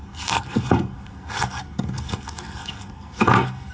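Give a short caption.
Hands poking, pressing and kneading fluffy slime, making a run of small crackles and sticky pops as air pockets in it burst.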